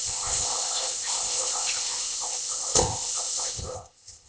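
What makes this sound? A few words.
water tap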